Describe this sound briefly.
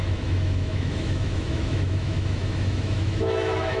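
Air horn of an approaching CSX GE C40-8W diesel locomotive sounding the grade-crossing signal: two long blasts, a short one.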